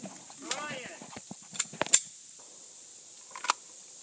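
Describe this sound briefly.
People talking in the background, with a few sharp clicks or knocks.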